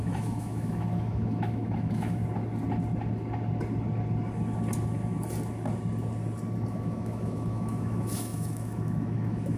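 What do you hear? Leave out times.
Cabin noise of a Boeing 777-300ER taxiing: a steady low hum from its GE90 engines at taxi power, with two steady whining tones over it and occasional clicks and knocks as the aircraft rolls.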